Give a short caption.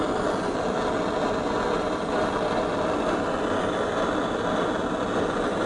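Hand-held gas torch burning steadily, its flame played on a motorcycle wheel hub to heat it so the wheel bearing can be pulled out.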